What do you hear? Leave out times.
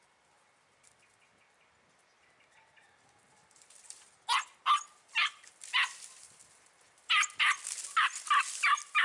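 Podenco puppy barking in short, high yelps.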